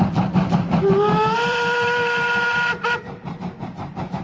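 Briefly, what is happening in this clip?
Steam locomotive working hard as it pulls a heavy freight train, with rapid, even exhaust chuffs.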